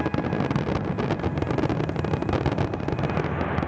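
Fireworks display: a dense, rapid barrage of bangs and crackling from many gold shells bursting together, starting suddenly.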